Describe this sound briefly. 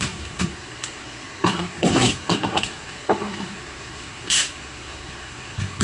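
Cardboard power-supply box being cut open with a utility knife and unpacked: scattered clicks, scrapes and knocks.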